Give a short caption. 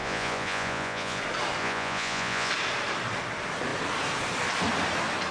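Steady hiss of ice-hockey skate blades scraping and carving the rink ice, mixed with arena crowd noise.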